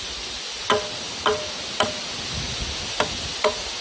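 Hatchet blows on a peeled log, six sharp knocks in two groups of three, each with a short ring.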